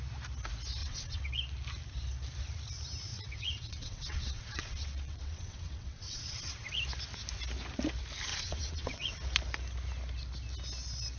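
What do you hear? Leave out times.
Outdoor ambience.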